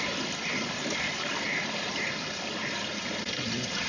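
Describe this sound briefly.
Steady wash and trickle of river water around the boat.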